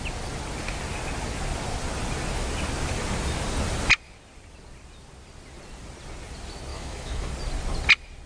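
Rushing noise on the nest camera's outdoor microphone that swells over several seconds and cuts off abruptly with a click, twice: about halfway through and again near the end. A few faint short bird chirps sound over it in the first half.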